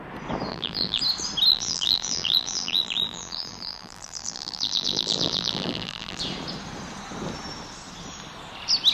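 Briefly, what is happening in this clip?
Wild songbirds singing: three phrases of quick, high, repeated notes, with faster trills between them.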